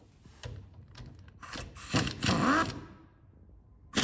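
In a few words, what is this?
air wrench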